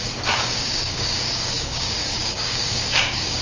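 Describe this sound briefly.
Aerosol can of black spray paint spraying a guide coat onto bare sheet metal.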